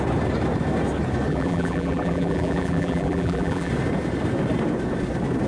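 Small motorboat's engine running steadily under way, a constant low drone mixed with the rush of the hull through the water.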